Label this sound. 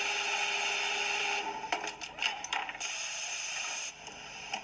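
sewing machine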